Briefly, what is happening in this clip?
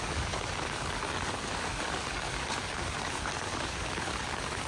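Steady rain falling on a wet paved path, grass and trees: an even hiss dotted with many small ticks of individual drops.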